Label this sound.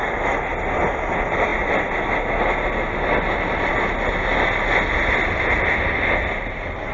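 fuse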